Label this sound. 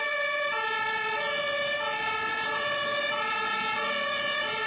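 siren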